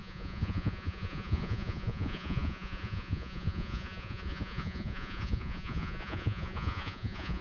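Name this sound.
mountain bike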